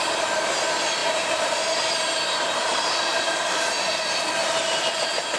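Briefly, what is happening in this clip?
Empty coal cars rolling past on the rails: a steady rush of wheel and rail noise with several high squealing tones held over it from the wheels.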